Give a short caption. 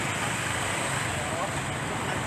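Steady outdoor din of road traffic on a bridge over a swollen, fast-flowing river, with a continuous low rumble.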